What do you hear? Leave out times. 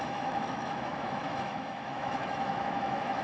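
TGM23V diesel-hydraulic shunting locomotive running as it rolls toward and past, growing steadily louder, with a steady high whine and a scattering of sharp clicks.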